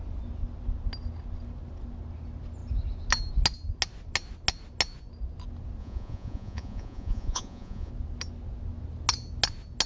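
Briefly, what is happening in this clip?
Hammer striking a punch set on a Hustler Raptor SDX mower deck spindle housing, driving out the worn spindle bearing.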